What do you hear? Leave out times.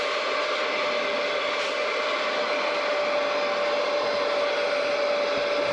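Electric motor of a car-interior cleaning machine running steadily with a whine.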